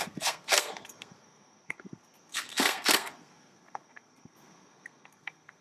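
Cordless drill/driver driving screws to fasten a console lid hinge, in short bursts. Three quick bursts come just after the start and three more about two and a half seconds in, with faint clicks between.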